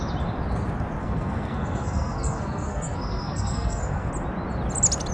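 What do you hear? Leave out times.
Small songbirds chirping and singing, many short high calls and trills overlapping without a break, over a steady low background rumble.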